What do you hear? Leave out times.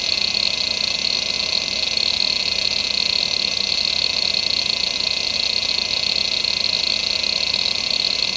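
Seagate ST9144A 2.5-inch hard drive seeking continuously, its heads moving rapidly back and forth in a steady hissing buzz.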